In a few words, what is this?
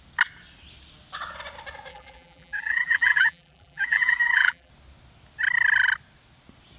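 turkey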